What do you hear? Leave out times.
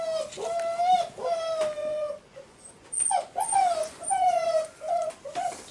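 Alaskan Malamute puppy whimpering and whining: a string of short, wavering cries in two bouts with a brief pause between them.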